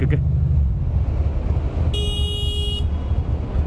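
2006 Ducati Monster 620's air-cooled V-twin idling, with a single horn blast about two seconds in that lasts about a second.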